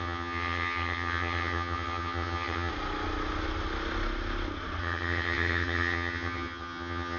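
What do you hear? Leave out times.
Go-kart engine heard from onboard, running at high revs.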